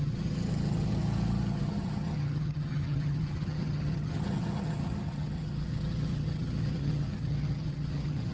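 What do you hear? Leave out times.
Motorcycle riding at highway speed, its engine running under load with wind rushing over the microphone. Later the sound drops to a quieter motorcycle engine idling with an even pulse.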